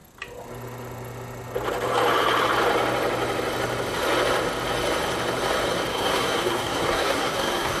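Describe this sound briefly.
WEN benchtop drill press motor starting with a steady hum.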